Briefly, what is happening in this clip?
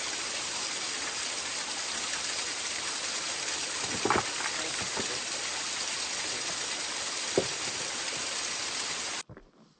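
Small mountain waterfall splashing steadily down a rock face, close up.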